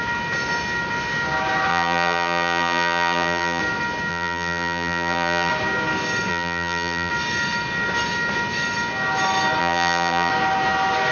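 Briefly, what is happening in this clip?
Freight cars rolling through a grade crossing, wheels clacking over the rail joints, while the crossing bells ring steadily. Over it a locomotive's multi-chime horn gives a horn salute.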